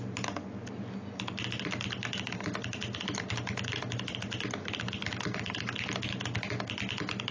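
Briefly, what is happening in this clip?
Typing on a custom 65% mechanical keyboard, a Typ65+ prototype with an FR4 plate, OP Black switches with MP68 springs and GMK keycaps.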